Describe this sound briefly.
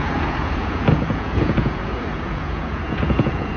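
Hong Kong double-decker electric tram, seventh-generation 'hi-tech' car No. 174, running along its track as heard from on board at the rear: a steady rumble of wheels on the rails, with road traffic passing alongside. A faint high whine comes and goes a few times.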